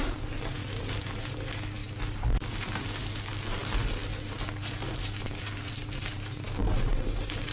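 Hands crushing and scooping dyed gym chalk powder: a soft, crackly crunch of crumbling chalk, with a few dull thumps as the hands press in, the loudest about two seconds in.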